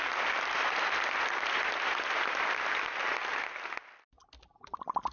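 Large audience applauding, a dense clatter of claps that cuts off suddenly about three and a half seconds in. After a short gap, a rapid pulsing tone starts near the end.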